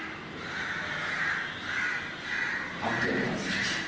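Crows cawing: a short run of harsh calls in quick succession.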